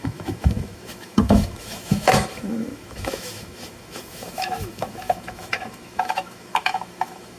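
Plastic fingerboard ramp pieces being handled, knocked together and set down on a wooden table: scattered clicks and taps, the loudest a few sharp knocks about one and a half seconds in.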